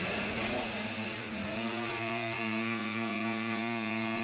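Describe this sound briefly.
Electric motors and propellers of a small radio-controlled aircraft carrying the camera.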